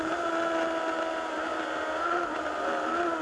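Superstock racing motorcycle engine running at high revs in one steady, nearly unchanging note.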